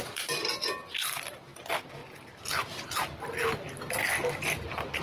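Crisp papad being bitten and chewed close to the microphone: a string of sharp, irregular crunches, with a short lull about one and a half seconds in.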